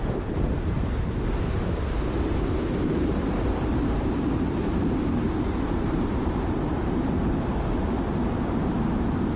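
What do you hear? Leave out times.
Jeep Wrangler Rubicon driving: engine, tyre and wind noise.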